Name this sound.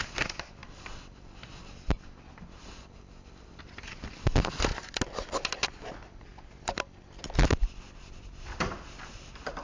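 crackle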